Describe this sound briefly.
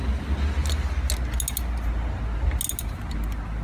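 Metal clicks and clinks of a ratchet and socket being worked on the bolts of a timing-belt sprocket on a VW 1.9 SDI diesel engine, coming in scattered bursts over a steady low rumble.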